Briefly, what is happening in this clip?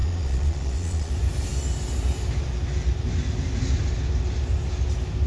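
A train's cars rolling by on the rails: a steady, heavy low rumble with a constant hum, and a few brief high-pitched wheel sounds along the way.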